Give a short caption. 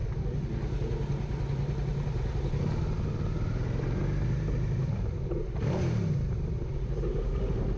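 Suzuki SV650S's V-twin engine running at a steady cruise, picked up from the tank with heavy wind rumble.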